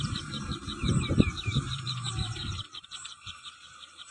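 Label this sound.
animal call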